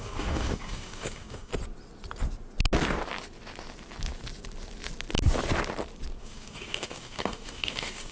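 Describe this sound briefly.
Reformed gym chalk blocks crushed and crumbled by hand.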